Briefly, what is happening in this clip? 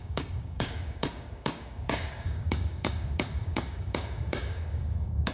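Hammer striking repeatedly at a wooden fence post, fastening woven wire fencing to it.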